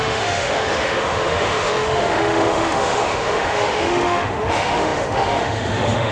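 Burnout car's engine held at high revs while its rear tyres spin and smoke on the track, the pitch wavering up and down as the throttle is worked. A thin whistle-like tone falls and then rises near the end.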